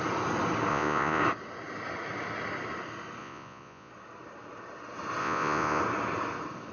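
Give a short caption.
Small ocean waves washing onto the shore, swelling and falling back in a slow, uneven rhythm, about five swells in half a minute.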